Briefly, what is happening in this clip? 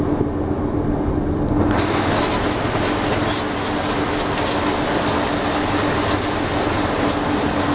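Bus cabin noise at highway speed: the steady drone of the bus engine under loud road and wind hiss.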